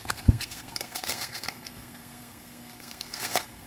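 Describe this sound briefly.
Small clicks and faint rubbing of a 3D-printed PLA toy pocket knife being handled in the hands.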